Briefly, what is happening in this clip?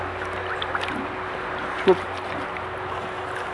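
Steady rushing of a small stream flowing over stones.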